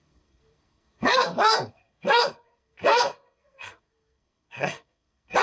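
A dog barking: a string of about seven loud barks starting about half a second in, the first two close together, the rest coming roughly every three-quarters of a second.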